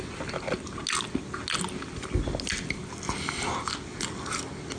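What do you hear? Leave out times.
A person chewing McDonald's French fries, with many sharp irregular mouth clicks and a few dull thumps.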